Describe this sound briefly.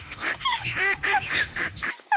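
A mixed flock of waterfowl, ducks and water hens, calling continuously: many short calls that overlap densely throughout.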